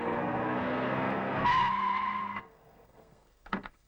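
A car's engine runs hard with its tyres skidding. A high squeal joins about one and a half seconds in, and the whole sound cuts off suddenly as the car stops. A short, sharp sound follows near the end.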